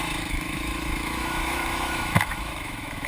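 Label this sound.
dirt bike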